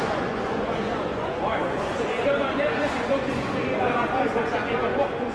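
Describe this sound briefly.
Many voices talking at once, echoing in a large indoor arena, with scattered short knocks.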